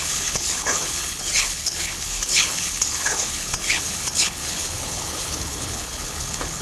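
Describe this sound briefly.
Metal spatula scraping and stirring boiled baby potatoes frying in oil with spice powders in a kadai, over a steady sizzle, with repeated scrapes.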